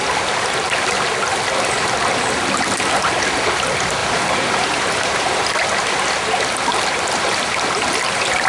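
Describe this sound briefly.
Shallow river running fast over a riffle: a steady rush of water with small splashes and trickles now and then.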